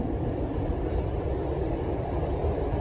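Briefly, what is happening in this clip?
Budd R32 subway car running on the track, heard from inside the car: a steady, loud rumble and rattle of wheels and running gear.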